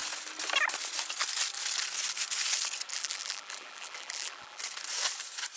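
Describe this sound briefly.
Reynolds Wrap heavy-duty aluminium foil crinkling and crumpling continuously as it is pulled from the roll and pressed by hand around a large piece of meat.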